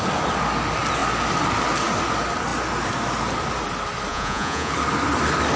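Road traffic noise: a steady rush of passing cars.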